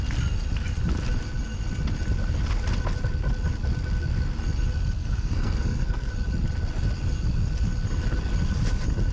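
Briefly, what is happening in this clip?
Mountain bike ridden fast downhill over a dirt singletrack: a loud, constant rumble of tyres on dirt and wind buffeting the microphone, with sharp knocks and clatter as the bike hits bumps, and a thin steady tone above the noise.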